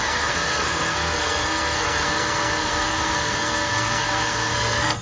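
Electric fuel pumps of a Marine Power 5.7 fuel-injected engine running a key-on priming cycle before cranking: a steady electric whine that starts at once and cuts off after about five seconds.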